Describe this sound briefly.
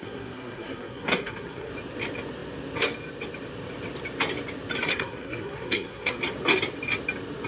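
Kobelco SK200-8 hydraulic excavator running steadily while its bucket digs into stony soil. Repeated sharp clanks and knocks from the bucket and rocks come in three spells.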